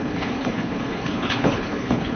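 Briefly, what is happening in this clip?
Scattered light clicks and taps of small items in plastic baggies being handled, about ten in all.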